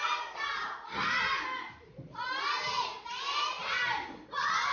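A class of young children shouting out together in chorus: about four loud group phrases, each about a second long, with short breaks between.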